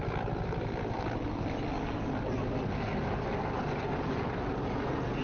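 AH-1 Cobra attack helicopter flying past with its rotor beating, under a loud, steady drone of aircraft engines.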